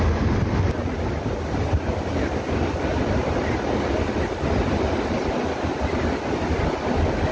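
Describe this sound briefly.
Steady wash of outdoor noise: water running in a fountain pool and city traffic, with wind buffeting the microphone.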